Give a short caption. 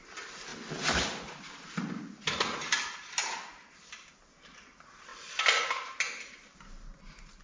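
Irregular clatter, knocks and rustling of camping gear and cookware being handled and set out.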